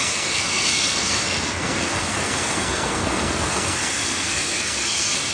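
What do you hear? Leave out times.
Freight train tank cars and covered hoppers rolling past close by on curved track: a continuous rumble of steel wheels on rail with repeated clacks over the rail joints and faint wheel squeal.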